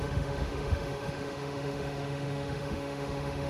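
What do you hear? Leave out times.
Steady mechanical hum of a petrol pump dispensing fuel into a car, several fixed tones over a low, unsteady rumble.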